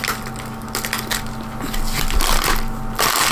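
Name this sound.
plastic wrapper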